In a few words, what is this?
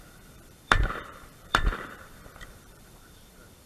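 shotgun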